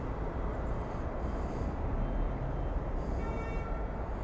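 Steady low rumble of road traffic, with a faint high whine for about a second past the middle.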